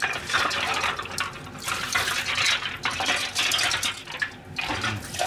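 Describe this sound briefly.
Dishes being washed in a stainless-steel sink: water splashing in irregular bursts while ceramic bowls and plates clink against each other and the steel basin as they are rinsed and stacked.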